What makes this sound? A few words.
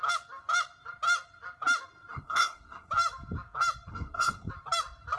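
goose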